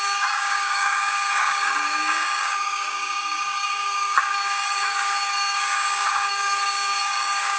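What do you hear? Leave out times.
Warco WM180 mini lathe running under a heavy roughing cut in aluminium, a 1 mm depth of cut taking 2 mm off the diameter: a steady motor whine under the hiss of the insert cutting. The cut is too deep to leave a good finish. The cutting sound shifts in character a few times.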